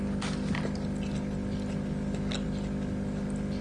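A child chewing a soft piece of candy sushi with her mouth closed, quietly, with a few small clicks and smacks.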